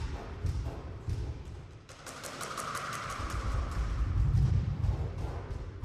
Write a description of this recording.
sound action in the empty cooler room at the former seafood market of Calgary